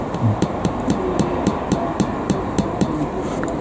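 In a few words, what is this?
clicks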